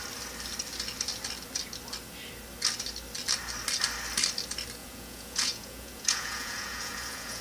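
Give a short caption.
Handheld plastic LED fidget spinner flicked into a spin and whirring as it slows, with light clicks and taps of fingers handling it in between.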